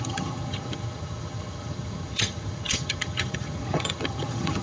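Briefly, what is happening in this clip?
Hand punch pliers being worked against a model passenger car's metal floor and brass eyelet: scattered small metallic clicks and taps at an uneven pace.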